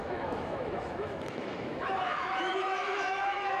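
Stadium crowd hush broken by a single sharp crack of the starter's gun about one and a half seconds in, signalling the start of the sprint; from about two seconds in the crowd's shouting and cheering swells.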